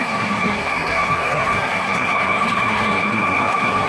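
H0-scale model of a DB Twindexx Vario double-deck train running, its onboard sound decoder playing a steady electric-train whine with several held tones through a small speaker, with a few faint clicks.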